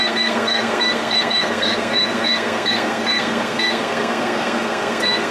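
Power AirFryer Oven touch panel beeping at each press as the cook time is stepped down to 5 minutes: a quick run of short, high beeps about three a second that slows and stops about three and a half seconds in, then one more beep near the end. A steady low hum runs underneath.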